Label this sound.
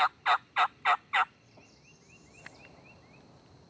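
turkey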